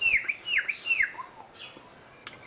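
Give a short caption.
Cockatiel calling.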